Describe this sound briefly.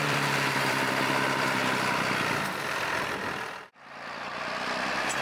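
A John Deere 8100 tractor's six-cylinder diesel engine running steadily as the tractor pushes grass silage with a front silage fork.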